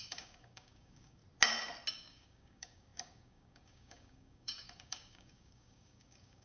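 Steel spanner wrenches clinking against the threaded adjusting and locking rings of a coilover shock absorber as they are fitted: about ten sharp metallic clinks spread out, the loudest about one and a half seconds in.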